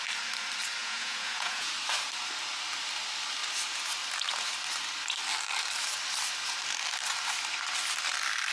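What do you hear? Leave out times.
A spatula stirring and scraping cream cheese cheesecake batter around a plastic mixing bowl: irregular clicks and scrapes against the bowl with wet squishing of the batter.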